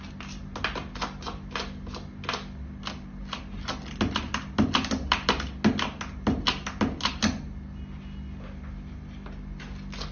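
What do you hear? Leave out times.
A cat scratching and raking granular litter in a plastic litter box to bury its droppings: rapid gritty clicks and scrapes that come in bursts with short pauses between them.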